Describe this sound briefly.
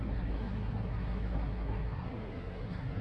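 Heavy vehicle engines running as tanks are towed and moved, heard in several cut-together clips.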